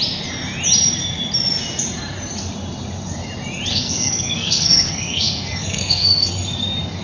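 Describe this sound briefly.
Several songbirds singing and calling, mostly quick high notes that sweep steeply downward, repeated over and over above a steady background hiss.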